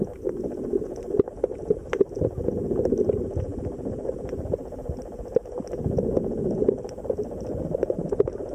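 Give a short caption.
Underwater sound picked up by a submerged camera: a muffled, continuous low water rush with irregular clicks and crackles scattered through it.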